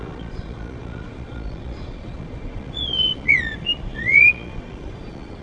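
White-rumped shama singing one short, loud whistled phrase about halfway through: a falling note, a quick falling slur, then a rising whistle, with faint high twitters over it. Faint chirps from other birds sit in the background.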